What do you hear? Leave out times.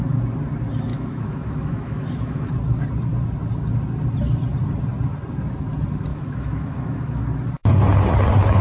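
Wood fire burning under a cooking pot, with a few sharp, sparse pops over a steady low rumble and a thin, steady high-pitched whine.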